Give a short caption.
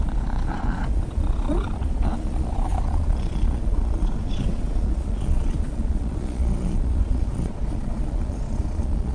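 Domestic cat purring steadily while it is stroked and its ears are rubbed, with soft rustling of fur under the hands.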